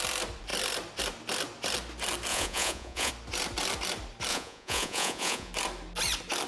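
Cordless impact driver hammering in many short bursts, about three a second, running in the bumper fasteners.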